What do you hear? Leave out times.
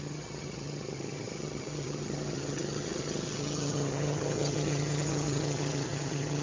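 A motor vehicle's engine passing by.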